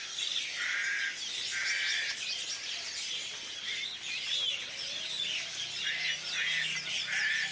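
Many caged birds chirping over one another in a dense chorus. Several harsh, buzzy squawks of about half a second stand out, about a second apart early on and again near the end.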